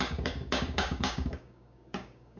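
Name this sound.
mixing bowl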